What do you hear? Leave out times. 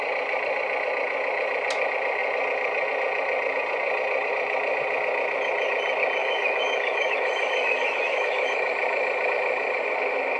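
Diesel railbus engine sound from the ESU LokSound 5 decoder in a Heljan OO-gauge railbus model, played through its small onboard speaker.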